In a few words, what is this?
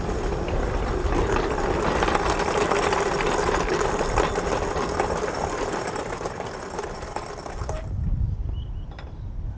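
machine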